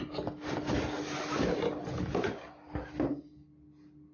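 Cardboard camera packaging being handled and unpacked: a few sharp knocks of the box on a wooden table with scraping and rustling between them, stopping a little past three seconds in.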